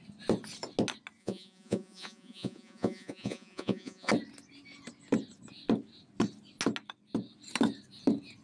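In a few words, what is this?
hand rammer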